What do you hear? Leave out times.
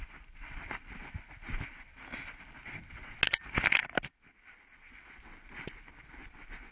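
Handling noise from a GoPro worn on a Plott hound's collar during rough play with another dog: continuous rubbing and rumbling with frequent sharp knocks.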